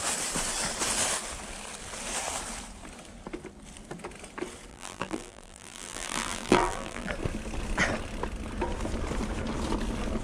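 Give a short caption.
Mountain bike rolling over a dry, stony dirt trail: tyres crunching on gravel, with scattered clicks and knocks from stones and the bike's frame and chain, and a steady rumble of wind on the microphone.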